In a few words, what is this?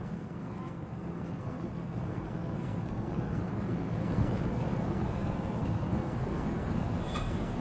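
passenger train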